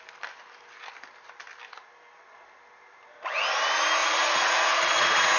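A few light clicks and taps, then, a little past halfway, an electric hand mixer switches on. Its whine rises quickly in pitch and settles into a loud, steady run as it beats sugar into ghee for a cake batter.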